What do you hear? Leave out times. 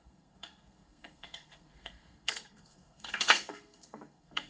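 Steel wrench clinking and clicking on the motor's mounting bolts as the motor is bolted down to the milling head's belt housing. The clicks come singly and in short clusters, with quiet gaps between them.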